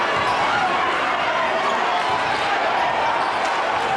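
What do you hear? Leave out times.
A basketball dribbled on a hardwood gym floor, with short knocks of the bounces, over the steady din of a crowd talking and calling out in the gymnasium.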